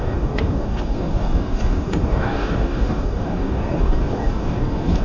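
A few sparse, light clicks and taps of a hand tool working at a sawmill's power feed belt and pulley, over a steady low background rumble.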